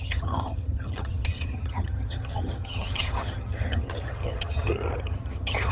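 Breakfast cereal being crunched and chewed from a bowl: a run of short, crisp crunches over a steady low hum.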